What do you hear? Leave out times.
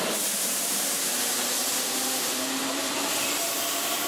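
Keihan electric commuter train pulling out of a station and accelerating.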